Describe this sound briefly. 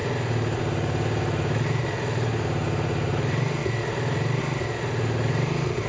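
Lexmoto Ranger 125's single-cylinder four-stroke engine running steadily at idle, its pitch wavering up and down a little now and then. The charging system is holding the battery at about 14 volts while it runs.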